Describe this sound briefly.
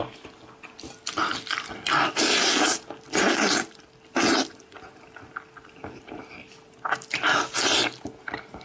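A person eating spiced sheep's head meat.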